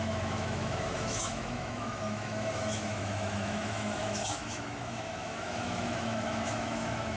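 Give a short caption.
Diesel engine of a Mitsubishi tanker truck running steadily under load as it climbs a steep grade.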